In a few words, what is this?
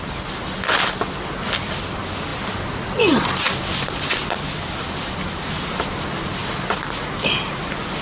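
floor jack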